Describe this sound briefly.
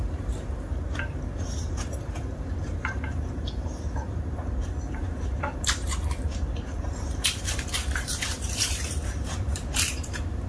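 Close-up eating sounds: a mouthful of dry instant noodles slurped in.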